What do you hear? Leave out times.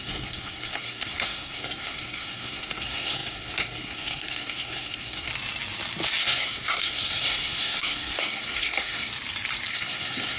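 Garlic, onion and tomato sizzling in hot oil in a stainless steel pot as they are stirred, the utensil clicking and scraping against the pot many times.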